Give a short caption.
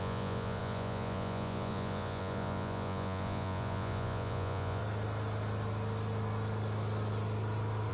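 Wood-Mizer band sawmill's engine running steadily.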